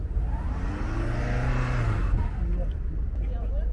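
A car driving past close by, its engine note rising and then falling as it passes, over a steady low rumble, with a short knock about two seconds in.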